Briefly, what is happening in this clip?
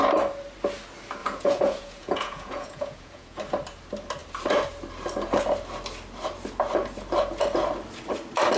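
Metal clinks and knocks of a motorcycle rear sprocket being worked onto the splines of the wheel hub, many short irregular taps and clanks.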